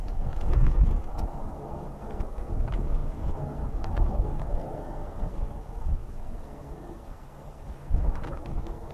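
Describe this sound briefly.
Wind buffeting the microphone in gusts on open moorland, a rumble that swells and drops, with a faint steady low hum underneath.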